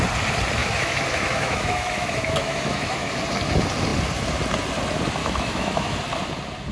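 John Deere tractor's engine running as it pulls away with a trailer, growing fainter, with the sound fading out near the end.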